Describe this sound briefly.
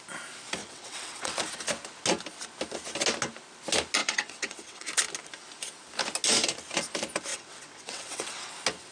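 Irregular sharp clicks and knocks of hard plastic parts being handled and fitted together: a floor fan's plastic housing and its 3D-printed replacement foot being slid back into place.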